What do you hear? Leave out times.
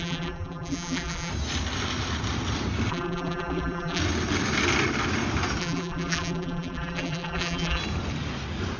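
Loaded coal hopper cars of a long freight train rolling past with a steady rumble and wheel noise.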